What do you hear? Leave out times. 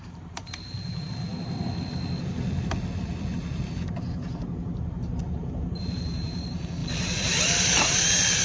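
Cordless drill boring rivet holes through a C7 Corvette's plastic front bumper cover.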